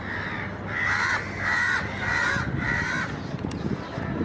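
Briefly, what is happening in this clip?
A crow cawing.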